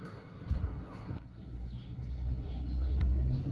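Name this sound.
rooster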